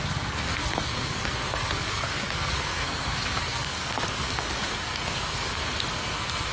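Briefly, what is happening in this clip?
Steady rain falling on a pond, an even hiss of rain on the water's surface with scattered individual drop splats.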